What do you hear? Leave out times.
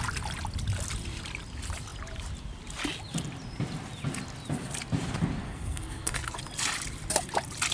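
Bare feet treading in shallow muddy water.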